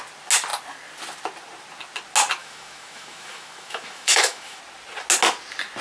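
Wire cutters snipping metal twist ties inside a cardboard box: several sharp clicks about two seconds apart, with two in quick succession near the end.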